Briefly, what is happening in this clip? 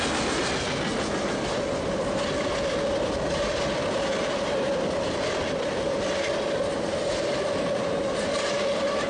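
Freight train passing close by: loaded cars rolling past with a rhythmic clickety-clack of wheels over rail joints, and a steady whine underneath.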